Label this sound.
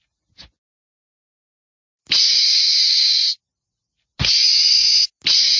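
meerkat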